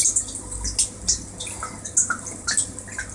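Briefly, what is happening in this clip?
Aquarium water dripping and bubbling.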